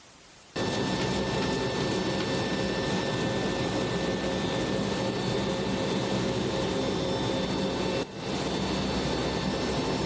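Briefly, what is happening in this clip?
Steady aircraft engine noise.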